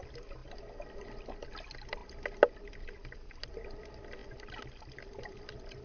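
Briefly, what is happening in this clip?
Underwater sound picked up by a submerged action camera.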